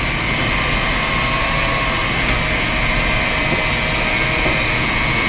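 KitchenAid stand mixer motor running steadily at a raised speed with an even whine, driving the sausage attachment as dough is pressed through it.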